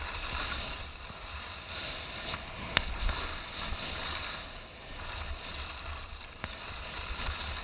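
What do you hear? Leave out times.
Skis sliding and carving over freshly groomed corduroy snow, a hissing swish that rises and falls with the turns, with wind rumbling on the microphone. A few sharp clicks stand out.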